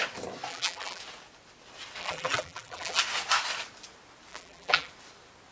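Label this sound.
plastic wrap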